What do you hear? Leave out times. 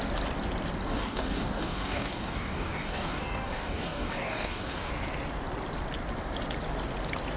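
Steady low rumble of harbour ambience, wind and water on the microphone.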